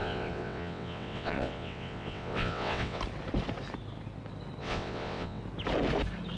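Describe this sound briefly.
Irregular thumps, knocks and scuffs of a man climbing an ivy-covered stone wall and clambering in through a window.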